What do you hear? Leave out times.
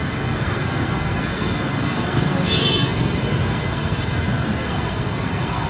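Street traffic of motorbikes and cars passing with a steady low rumble, and several short horn beeps, including a quick double beep later on.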